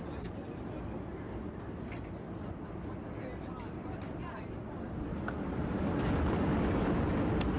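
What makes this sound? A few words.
aircraft cabin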